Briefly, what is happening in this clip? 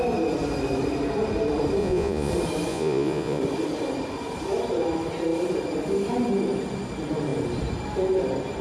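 Breda 2000-series Washington Metro train pulling into the station and slowing as it rolls along the platform. A steady high whine sits over wavering mid-pitched wheel and brake tones.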